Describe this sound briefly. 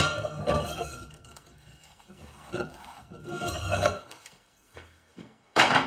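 Benchtop drill press running and drilling its twist bit into square steel tubing.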